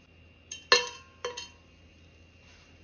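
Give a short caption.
Wooden spatula clicking and knocking against a stainless steel pot while whole spices are stirred in hot ghee.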